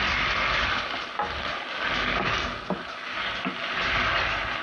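Wooden spatula stirring pork belly, tomatoes and onions in a stone-coated frying pan. A faint sizzle swells and fades with each stir, and the spatula knocks lightly against the pan about five times.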